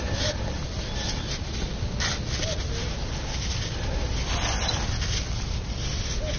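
Soft scraping and rustling with scattered light clicks: digging in soil by hand to recover a metal-detector target.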